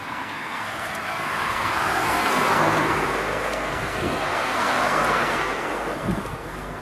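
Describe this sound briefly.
A small hatchback car driving past close by.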